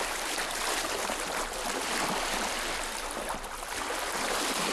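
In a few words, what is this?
water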